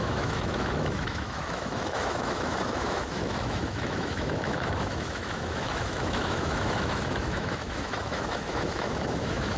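Skis sliding and scraping over packed snow on a downhill run, a steady rough hiss with many small crunches, mixed with wind rushing over the microphone.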